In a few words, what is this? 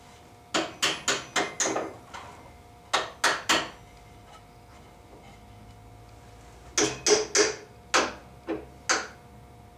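metal stand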